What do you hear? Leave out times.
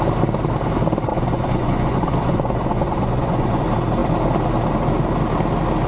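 Cessna 172M's four-cylinder Lycoming engine and propeller running steadily at low power, heard from inside the cabin as a low, even drone while the plane rolls along the runway.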